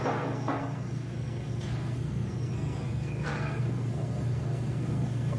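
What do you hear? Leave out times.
A steady low hum that holds level throughout, with faint talk now and then.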